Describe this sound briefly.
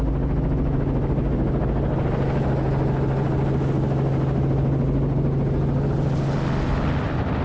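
Helicopter in flight heard from on board: a steady drone of rotor and engine with a rush of air noise.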